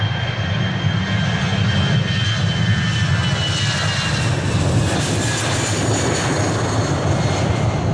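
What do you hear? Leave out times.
Airbus A320 twin-engine jet at takeoff thrust, rolling, lifting off and climbing away.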